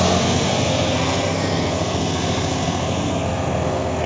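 Farmtrac 60 Supermaxx tractor's 55 hp three-cylinder diesel engine running at about 1800–1900 rpm under load while pulling an 11-tine cultivator through the soil, with a steady, even throb. Only the engine is heard, with no rattle from the bonnet or the hydraulics.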